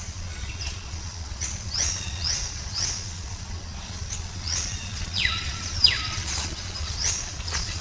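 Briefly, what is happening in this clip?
Short, high-pitched animal chirps sliding downward in pitch, repeated at irregular intervals.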